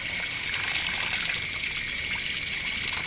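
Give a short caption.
Running water trickling and splashing steadily over a skinned snake carcass as it is rinsed by hand.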